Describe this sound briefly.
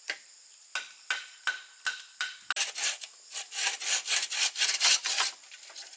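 Bamboo being worked with hand tools.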